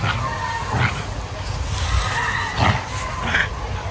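Two dogs growling and snarling as they play-fight, with a few short sharp vocal bursts.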